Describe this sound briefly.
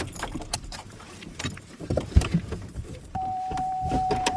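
Clicks, knocks and rustling in a car's cabin as the driver gets out of the seat and opens the door.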